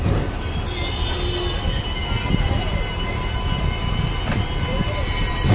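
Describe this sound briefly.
Passenger train coaches rolling slowly over the track with a low rumble.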